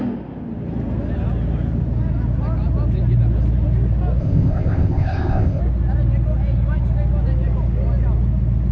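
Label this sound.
car engine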